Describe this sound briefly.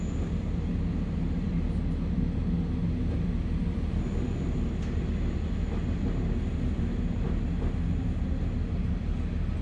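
Inside a KiHa 40 diesel railcar on the move: a steady low drone from its diesel engine and running gear.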